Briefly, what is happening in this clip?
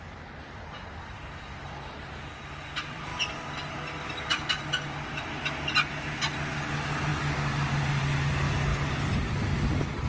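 A 1965 Ford Mustang's 289 V8 running as the car drives up and passes close by, growing steadily louder as it nears.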